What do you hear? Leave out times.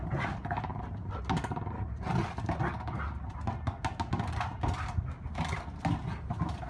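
Rottweiler puppy playing with a rubber ball on patio paving: repeated knocks and scuffs of the ball and the dog's claws on the stone, mixed with the dog's own grunts and low growls.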